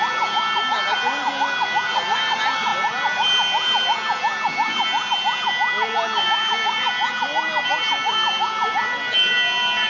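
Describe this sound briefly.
Emergency vehicle sirens sounding.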